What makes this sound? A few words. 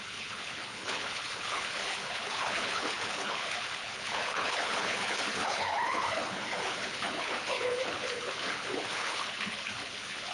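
swimming splash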